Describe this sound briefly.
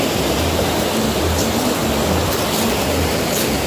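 Waterfall on a river, a steady even noise of falling water, with a few faint ticks.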